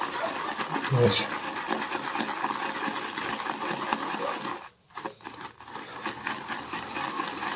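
Damp shaving brush swirled briskly in a wooden bowl, whipping soft shaving soap smeared on the bowl's walls into lather with only the water held in the brush: a steady wet, scratchy swishing of bristles against the bowl. It drops away briefly a little past halfway, then resumes.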